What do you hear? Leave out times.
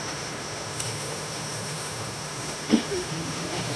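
A steady, high insect drone, with scattered short vocal calls and a few sharp clicks over it.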